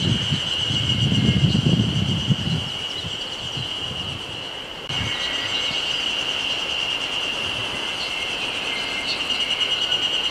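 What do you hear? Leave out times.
A steady, high insect trill with some birdsong.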